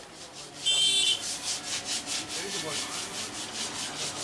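A short, high-pitched toot like a horn or bell about a second in, followed by a rhythmic rasping scrape, about four strokes a second.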